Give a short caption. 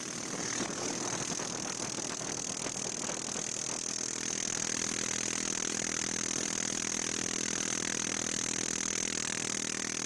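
ATV engine running steadily while riding across lake ice, with a steady high whine above it and wind rushing on the microphone.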